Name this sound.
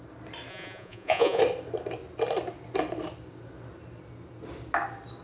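spoon and jar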